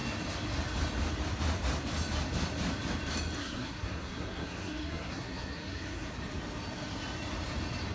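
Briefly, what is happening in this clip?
A freight train rolling past: a steady rumble of steel wheels on rail.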